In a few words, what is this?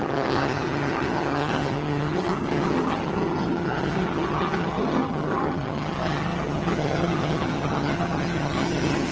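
motorcycle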